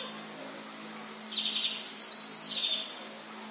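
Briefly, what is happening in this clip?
Small songbirds singing through a television's speaker.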